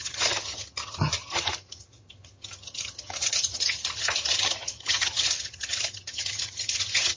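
Thin clear plastic packaging crinkling and crackling as hands handle it and slide a silicone stamp sheet out. The crackles come irregularly, with a short lull about one and a half to two and a half seconds in.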